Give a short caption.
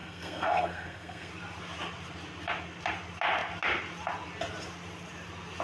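Wooden spatula stirring boiled potato into a spiced onion-and-pea mixture in a non-stick pan, with irregular knocks and scrapes of the spatula against the pan.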